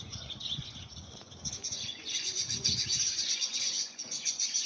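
A flock of budgerigars chirping and chattering together, a dense high twittering that swells about one and a half seconds in and cuts off abruptly just before the end.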